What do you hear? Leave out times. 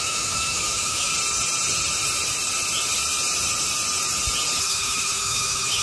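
Insects chirring steadily in several high-pitched layers.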